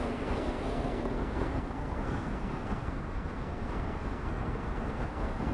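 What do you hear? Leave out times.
Yamaha Ténéré 700's parallel-twin engine running while it is ridden through slow traffic, the engine note rising and falling a little, with wind and road noise.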